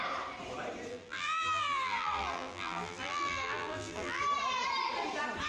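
Children's high-pitched shouts, about five in a row, each rising and then falling in pitch.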